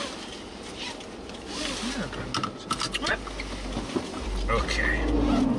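Low rumble of a Subaru Forester's engine and tyres heard from inside the cabin while driving on a snowy road, growing louder in the second half. A few sharp clicks come about two and a half to three seconds in.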